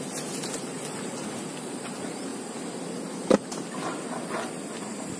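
Steady outdoor hiss with a faint high steady tone above it, broken by one sharp knock about three seconds in.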